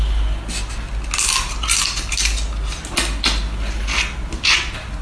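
Shell of a spiny crab's legs cracking and snapping under the fingers: a string of irregular sharp, crisp clicks and crackles, the loudest about four and a half seconds in, as the leg meat is pulled out and eaten.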